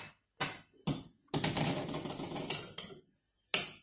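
Utensil knocking against a stainless steel pot of cubed sweet potatoes, three quick knocks, then about a second and a half of stirring and scraping through the cubes, and a last sharp knock near the end.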